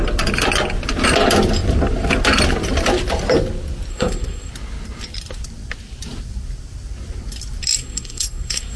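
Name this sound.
hand tools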